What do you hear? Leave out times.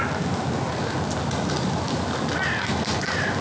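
Bird calling outdoors.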